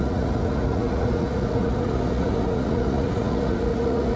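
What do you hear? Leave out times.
Steady cockpit noise inside an Antonov An-225 Mriya taxiing on its six turbofans: a constant drone under two steady humming tones.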